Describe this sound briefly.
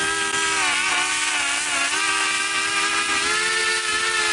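Petrol lawn mower engine running under load while cutting tall, overgrown grass, its pitch wavering up and down as the load changes.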